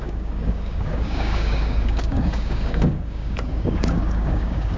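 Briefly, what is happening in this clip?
Steady low rumble of a fishing boat at sea.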